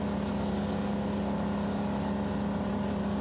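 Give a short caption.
Vermeer BC1000 brush chipper running steadily at working speed.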